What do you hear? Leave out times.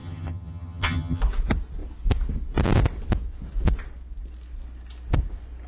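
Two people wrestling on the floor.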